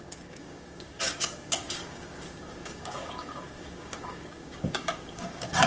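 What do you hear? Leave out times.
Metal kitchenware clinking and tapping: about a dozen sharp, irregular clinks as a drained tin can of corn is handled at a stainless steel sink.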